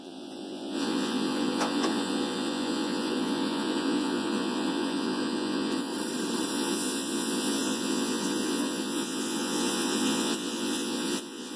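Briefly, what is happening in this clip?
Coleman two-burner propane stove's burner running with a steady hiss under a cast iron skillet of hot, smoking bacon fat.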